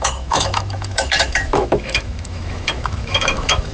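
Caravan breakaway cable and its metal clip being unhooked and handled at a tow hitch: scattered light metallic clicks and taps at an irregular pace.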